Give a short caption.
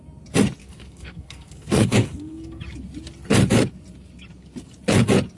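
Car interior during a drive.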